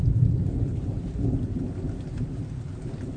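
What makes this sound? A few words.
thunder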